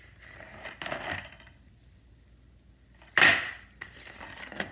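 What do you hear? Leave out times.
Plastic DVD cases handled on a tile floor: soft rubbing and shuffling of the cases, with two sharp clacks as a case is set down on the tiles.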